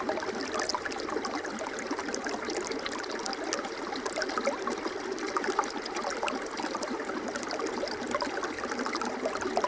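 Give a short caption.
Shallow water running and trickling through a small stone opening: a steady splashing wash with many small droplet clicks and gurgles.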